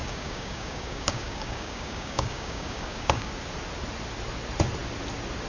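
Computer keyboard keys pressed one at a time while a password is typed: about six separate faint key clicks, roughly a second apart, against near silence.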